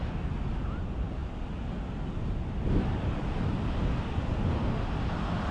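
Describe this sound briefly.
Wind buffeting the microphone over the wash of Atlantic surf breaking on a sandy beach.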